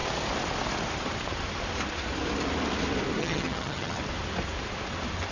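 Steady rain falling on a wet cobbled street, with a few faint footsteps.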